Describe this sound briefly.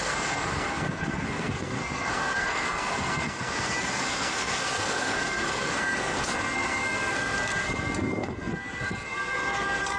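Several emergency vehicle sirens sounding at once over road traffic, as vehicles on an urgent blue-light run approach.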